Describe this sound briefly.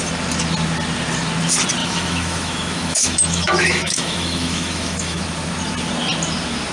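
Compressed air hissing through an air chuck into a dually pickup's rear tire valve.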